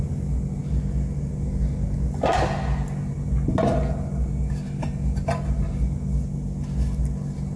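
A metal loaf pan knocks twice against the work surface as it is handled, once near two and a half seconds in and again about a second later, each with a brief metallic ring, over a steady low hum.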